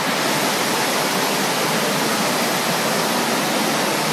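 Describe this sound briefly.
Carpet-drying air mover (a blue snail-shell floor fan) running, an incredibly noisy steady rush of air.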